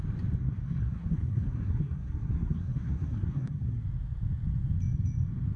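Wind buffeting the microphone of a camera on a moving bicycle: a loud, steady low rumble, with an abrupt change in its texture about three and a half seconds in.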